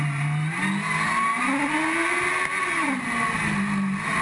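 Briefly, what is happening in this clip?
Onboard sound of a car cross buggy's motorcycle engine at racing speed on a dirt track, its pitch rising and falling again and again as it accelerates, changes gear and slows for corners.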